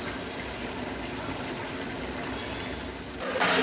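Fish curry boiling in a large pot, a steady soft bubbling. A much louder rushing noise comes in near the end.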